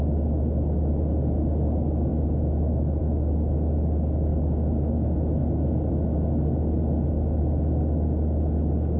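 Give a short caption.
Steady cabin roar of a Boeing 737-700 in its climb, heard from a window seat just ahead of its CFM56-7B engine: a deep, even rumble of engine and airflow noise with a faint steady whine above it.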